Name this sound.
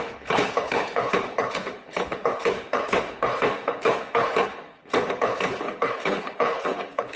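ratchet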